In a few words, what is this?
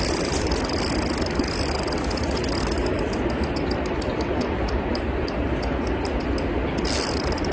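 fishing reel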